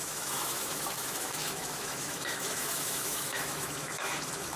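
Thick egg masala gravy sizzling in a pan as coconut milk goes in, stirred with a wooden spatula that knocks against the pan three times in the second half.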